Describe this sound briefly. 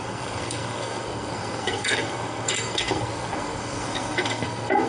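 Light metallic clinks and knocks of steel hardware and parts being handled as a gear motor is fitted back onto a car-wash side-brush arm.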